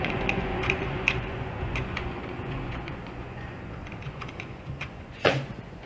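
Keys on a computer keyboard pressed one at a time, a dozen or so irregular light clicks, then a single louder knock near the end.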